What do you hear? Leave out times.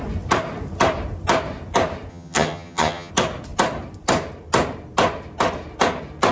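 Work Tuff Nomad field knife, a thick SK85 steel blade, chopping into the wooden edge of a door.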